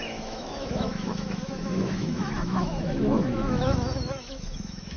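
Flies buzzing close by, a steady drone with passing buzzes that waver up and down in pitch, loudest between about two and four seconds in.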